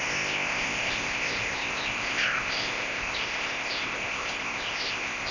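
Steady outdoor background noise with a few faint bird chirps, one short falling chirp about halfway through.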